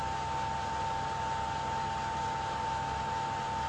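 Steady machine hum: a constant low rumble with a high steady whine over it, from workshop machinery running.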